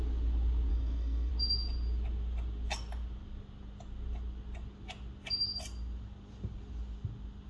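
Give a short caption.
Scattered light clicks and taps of small tools working on an iPhone 11.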